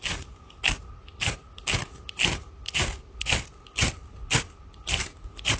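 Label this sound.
ferro rod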